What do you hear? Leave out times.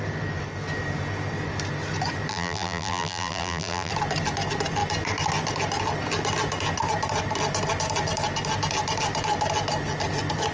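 A metal utensil stirring and scraping a thick milky mixture in a plastic blender jug.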